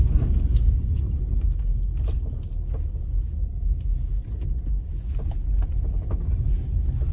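Steady low road rumble of a moving vehicle, with scattered light knocks and rattles.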